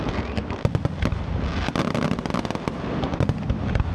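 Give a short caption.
Fireworks display.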